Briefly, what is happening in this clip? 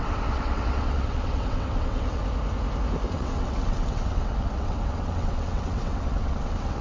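A boat's engine running steadily with a deep rumble and a steady hum, over the rush of water along the hull.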